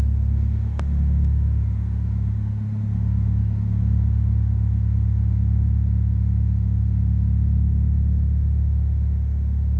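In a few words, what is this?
car engine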